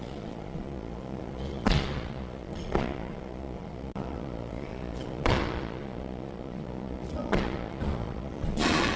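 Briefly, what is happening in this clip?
Repeated sharp thuds of a barbell session on a wooden lifting platform.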